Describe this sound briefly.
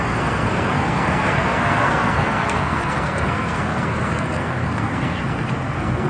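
Road traffic.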